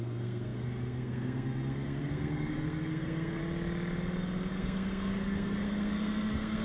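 Sport motorcycle engine pulling under steady throttle, its pitch climbing slowly and evenly without a gear change as the bike gains speed, heard from on the bike with wind rush.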